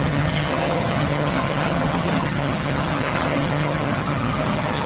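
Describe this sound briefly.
Heavy diesel engines of Caterpillar rigid off-highway dump trucks running as they drive, the engine note stepping up and down.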